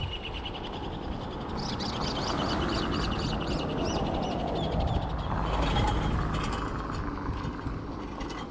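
A car passing on the road, its tyre and engine noise swelling to a peak about five and a half seconds in and then fading.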